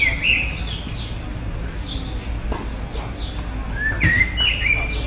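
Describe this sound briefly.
Birds chirping.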